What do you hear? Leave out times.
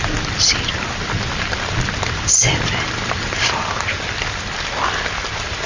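Steady rain with scattered sharper drop hits.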